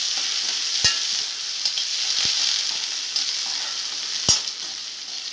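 Sliced onions sizzling as they fry in hot oil in a metal kadai, stirred with a metal slotted spatula that knocks against the pan three times, loudest about four seconds in.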